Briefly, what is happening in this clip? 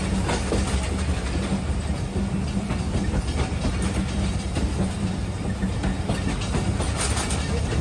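Passenger express train running, heard from aboard.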